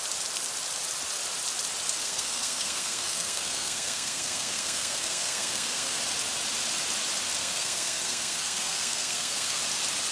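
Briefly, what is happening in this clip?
Heavy rain pouring down steadily onto concrete and bare ground, a dense, even hiss.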